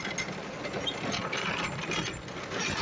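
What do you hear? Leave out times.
John Deere 5050D tractor's three-cylinder diesel running under load while its PTO-driven Swan Agro rotavator churns dry soil and crop stalks, a rattling, crunching clatter.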